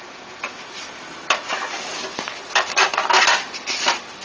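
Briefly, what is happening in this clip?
Hard plastic cones of a Dogit sliding treat puzzle clicking and knocking against the board as a fox noses them around to uncover treats.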